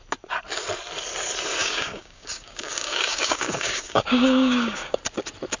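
Close, wet smacking and crunching of someone biting into and chewing cooked eel, with rapid lip-smacking clicks throughout and stretches of crunching as flesh and skin are torn off. A short low falling hum, like a satisfied "mm", sounds about four seconds in.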